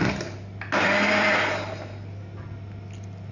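Electric hand mixer whirring as its beaters whip thick batter in a ceramic bowl, getting louder for about a second, then switched off a little over one and a half seconds in.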